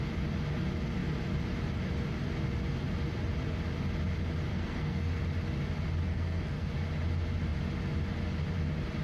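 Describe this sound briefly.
Cabin noise inside a Boeing 787-8 Dreamliner as it taxis: a steady low rumble with an even hum over it.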